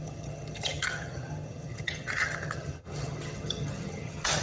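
A metal spoon tapping an egg to crack it: a few short, sharp taps and the crackle of the shell breaking, with louder taps near the end.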